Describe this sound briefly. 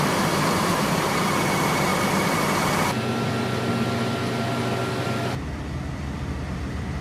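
Steady low engine drone of a RoGator self-propelled sprayer, heard inside its cab.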